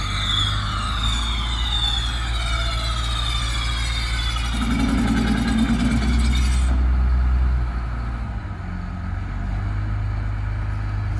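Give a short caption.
Demag AC 40 City all-terrain crane's diesel engine running, a steady low rumble under a hiss that carries sweeping whistly tones.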